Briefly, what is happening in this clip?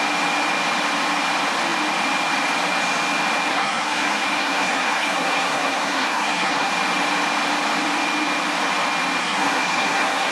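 Steady hum and whir of a stationary Shinkansen 500 series train waiting at the platform, its onboard electrical equipment and blowers running, with a constant high-pitched whine over it.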